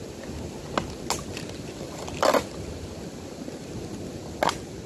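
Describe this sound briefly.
Thin plastic drinks bottle crackling as it is squeezed and worked by hand: a string of separate sharp crackles.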